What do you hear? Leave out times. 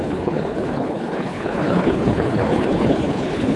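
Ocean surf breaking and washing up around the feet, with wind buffeting the microphone.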